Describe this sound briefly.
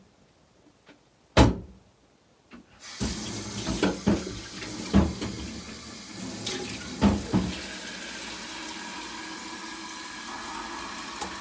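A few sharp knocks of kitchenware being handled.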